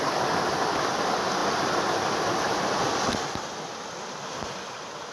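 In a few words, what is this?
stream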